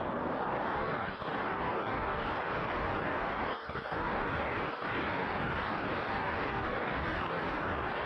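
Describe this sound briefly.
Air rushing hard over the onboard camera microphone of a Zeta Phantom FX-61 foam flying wing in flight, with a faint steady whine from its electric pusher motor and propeller underneath. The rush dips briefly a few times.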